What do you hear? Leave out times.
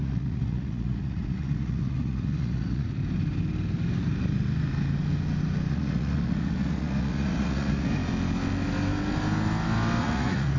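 Ducati XDiavel's L-twin engine accelerating hard.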